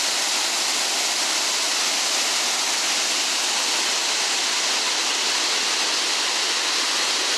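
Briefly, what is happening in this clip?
Water released through a dam's outlet gates, shooting out in wide white jets and crashing into the churning tailwater below. A loud, steady rushing roar with no breaks.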